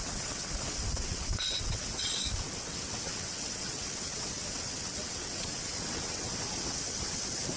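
A metal spoon and small dishes clinking: two short bright ringing clinks, about a second and a half and two seconds in, the first the louder. A steady high hiss runs underneath.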